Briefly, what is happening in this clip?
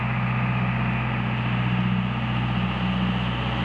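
Sportfishing boat's engines running at a steady speed, a constant low drone under a steady hiss of wind and water.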